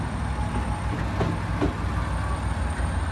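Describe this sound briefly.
JR Kyushu KiHa 220 diesel railcar's engine running as it moves off.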